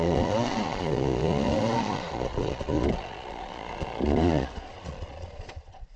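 Enduro dirt bike engine revving up and down as it is worked up a rocky step, the pitch swinging high and low about once a second, then a few short sharp blips of throttle before it drops away near the end.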